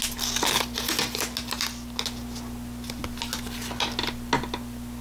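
A removable paper sticker strip being peeled up and pressed back down on a planner page: quick crisp crackles and small clicks of paper under fingertips and nails. The clicks are densest in the first two seconds, then come in a few scattered taps.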